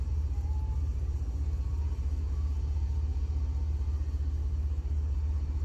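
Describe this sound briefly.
Road and engine noise inside a moving car's cabin at highway speed: a steady low rumble.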